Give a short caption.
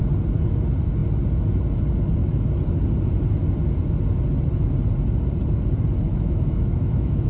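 Steady low rumble of airliner cabin noise inside a Boeing 737-700 descending on approach: its CFM56-7 engines and the airflow over the fuselage, with a faint steady hum above the roar.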